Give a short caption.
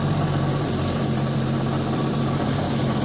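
Diesel engine of an excavator with an orange-peel grapple running steadily.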